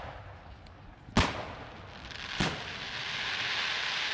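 Aerial firework shells bursting: three sharp bangs, the loudest about one and a half seconds in, the others near the middle and at the end. A crackling hiss builds through the second half.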